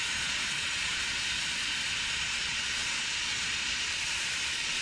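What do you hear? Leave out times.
Plasma cutter torch gouging out a weld in steel: the steady loud hiss of the compressed-air plasma arc, scarfing the weld metal away.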